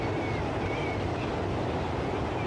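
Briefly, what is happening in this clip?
Fast-flowing river current rushing steadily past the bank.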